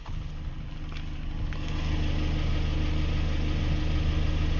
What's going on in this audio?
Sound effects > Other mechanisms, engines, machines
clip auto (6)
Auto, Toyota